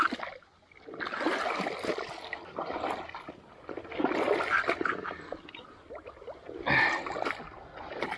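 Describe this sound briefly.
Boots wading through shallow marsh water.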